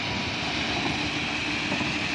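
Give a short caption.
Slow-moving ballast train: loaded hopper wagons dumping crushed-stone ballast through open chutes onto the track with a continuous rushing hiss.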